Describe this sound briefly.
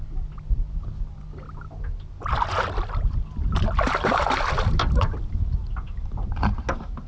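A Murray cod splashing at the water's surface as it is let go beside a boat.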